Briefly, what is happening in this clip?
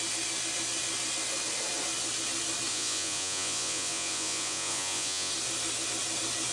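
Belt grinder running steadily while the edges of a Kydex thermoplastic pouch are ground round against the abrasive belt.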